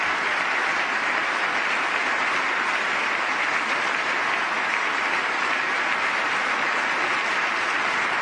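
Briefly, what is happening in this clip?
Sustained applause from a large audience, steady and unbroken, responding to a line in a speech.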